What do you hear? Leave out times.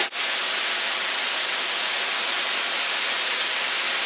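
Waterfall: a steady, even rush of falling water.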